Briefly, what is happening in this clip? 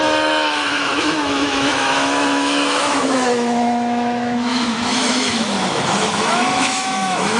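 Rally car engines revving hard past the listener, the pitch repeatedly climbing and dropping with gear changes and lifts off the throttle.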